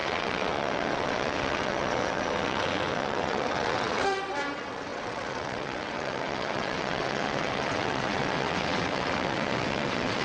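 Class 47 diesel locomotive and its train of tank wagons passing, a steady noise of engine and wheels on the rails. A short horn toot about four seconds in.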